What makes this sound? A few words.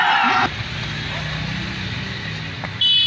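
crowd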